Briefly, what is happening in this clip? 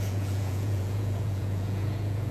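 Steady low electrical or machine hum, unchanging throughout, with a few faint light clicks.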